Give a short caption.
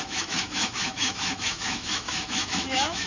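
Wood being cut with a hand saw in quick, even back-and-forth strokes.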